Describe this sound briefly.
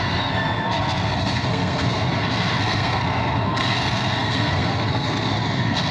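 Wailing, siren-like tones that slide down in pitch again and again, several overlapping, over a steady low rumble.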